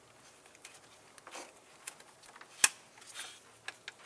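Gloved hands working a plastic transmission vent line off its retainer hooks: soft rustling and a few light plastic clicks, with one sharp click a little under three seconds in.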